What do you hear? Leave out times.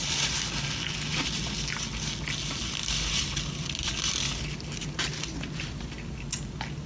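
A person chewing and biting battered fried fish close to the microphone.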